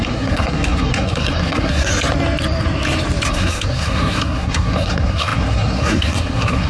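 Chewing and lip-smacking as food is eaten open-mouthed, an irregular run of short wet clicks several times a second, over a steady low rumble.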